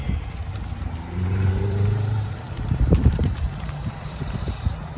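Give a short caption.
A motor vehicle engine running.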